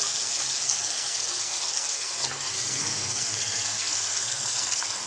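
Potato pieces sizzling steadily as they start to fry in the hot oily masala in the pot.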